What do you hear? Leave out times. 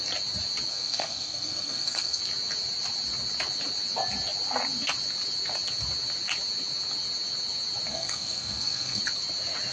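Crickets trilling steadily, with faint soft sounds of rice being mixed by hand and a few sharp clicks of fingers and rings against the metal bowl.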